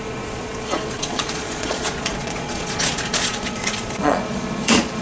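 Scattered light clicks, then near the end two sharp knocks about half a second apart: a sheet pan of freshly piped macarons being rapped down on the work surface to flatten them and knock out air bubbles.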